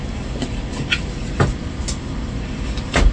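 A stack of reading cards being handled and set down on a desk: soft taps with two louder knocks, one about a second in and one near the end, over a faint low rumble.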